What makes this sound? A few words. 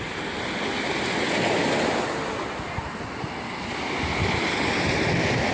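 sea waves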